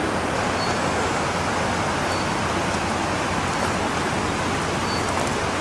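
Steady rushing water noise, even and unbroken. Three brief faint high chirps rise above it, about a second in, midway and near the end.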